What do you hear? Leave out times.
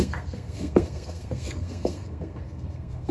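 Miniature schnauzer puppy tussling with a large plush toy on carpet: scuffling and rustling with a few soft thumps.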